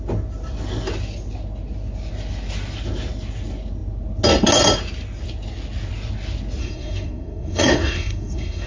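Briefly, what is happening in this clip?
Kitchenware clinking on a stone countertop.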